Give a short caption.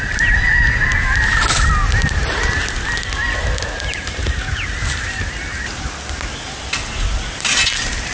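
Wild birds calling: many short calls and chirps, scattered through the whole stretch.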